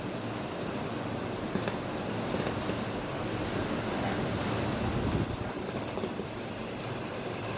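Typhoon wind gusting, heard from inside a house through a window: a steady rushing that swells to its strongest about five seconds in, then eases, with a few faint knocks near the middle.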